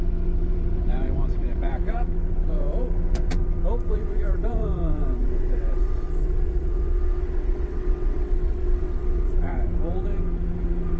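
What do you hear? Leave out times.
Engine of an old military extending-boom forklift running steadily at low revs, heard from inside its cab.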